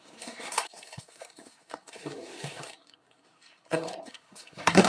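Cardboard box and plastic wrapping being handled as parts are lifted out: rustling and scraping, a sharp click, and two short squeaks. The loudest moment is a rustle and knock near the end.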